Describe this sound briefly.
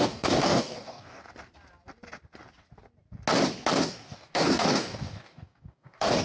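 Handgun shots fired in quick pairs (double-taps), bunched into strings of about four with short pauses between them, as in a practical-shooting stage run.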